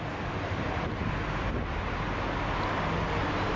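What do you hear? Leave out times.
Steady road traffic noise and a bus running, heard from the open top deck of a moving sightseeing bus: a low rumble with street noise over it that grows slightly louder.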